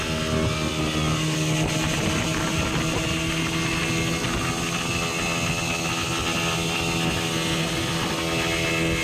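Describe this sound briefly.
Engine of a speedboat towing a donut boat, running steadily at speed, with the wake's water rushing and churning.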